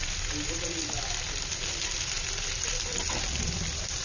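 Sliced onion and green capsicum sizzling in hot oil in a non-stick frying pan, being lightly sautéed: a steady frying hiss flecked with a few sharp ticks.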